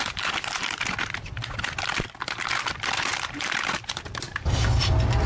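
Crinkling and rustling of a metallized anti-static plastic bag being opened and handled, a run of small irregular crackles, as the LED door projector light is drawn out of it.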